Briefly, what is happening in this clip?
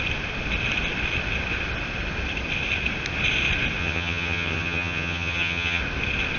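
Steady riding noise of a road bike on a tarmac path.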